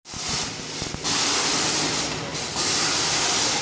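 Spinning biplane amusement ride running: a loud steady hiss over a low mechanical hum, with a couple of brief dips and a few low knocks.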